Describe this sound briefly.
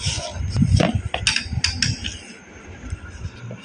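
A parcel of brown cardboard wrapped in packing tape being handled and turned over: irregular rustles, scrapes and small knocks.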